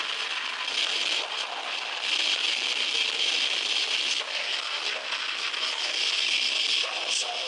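Heavy metal band playing live, guitars, bass, drums and vocals, heard as a continuous harsh, distorted wash with no bass: the recording is overloaded by the volume.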